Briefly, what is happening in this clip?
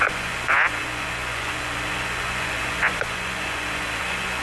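Apollo air-to-ground radio link hum.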